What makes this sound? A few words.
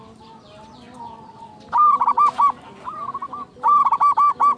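zebra dove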